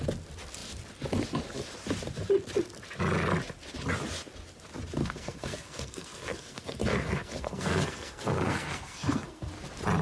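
Miniature dachshund growling in play in irregular bursts while tugging at a toy, loudest about three seconds in.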